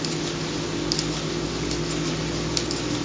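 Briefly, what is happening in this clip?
Metal knitting needles clicking lightly and irregularly as stitches are worked along a row, over a faint steady low hum.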